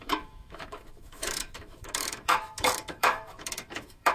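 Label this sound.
ratchet wrench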